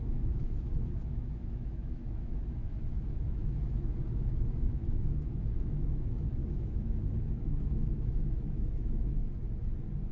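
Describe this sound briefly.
Steady low rumble of a car driving at highway speed, with road and engine noise heard from inside the cabin.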